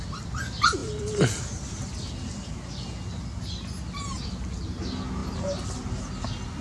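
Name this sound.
puppy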